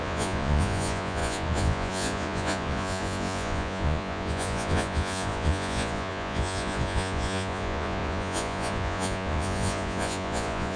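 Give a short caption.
Pen scratching on paper in many short, irregular strokes, the sound of drawing with ink.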